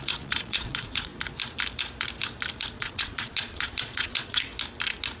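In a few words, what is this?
plastic toy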